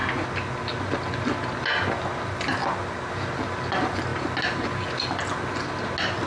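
A person eating fried noodles with chopsticks: about nine sharp little clicks and mouth smacks, scattered irregularly, over a faint steady room hum.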